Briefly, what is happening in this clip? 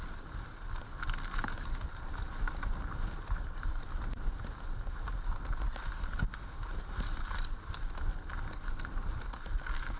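Rumble and rattle of a mountain bike ridden over a rough, partly frozen forest trail, with heavy wind buffeting on the action camera's microphone. A few sharp knocks from the bike jolting over bumps.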